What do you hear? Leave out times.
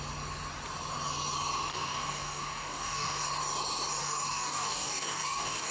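Self-service car wash pressure washer running: a steady hiss of high-pressure spray over a constant pump hum.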